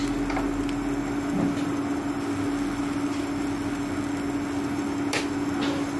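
Induction cooktop running, a steady hum from its coil and cooling fan over a soft hiss, with one sharp click near the end.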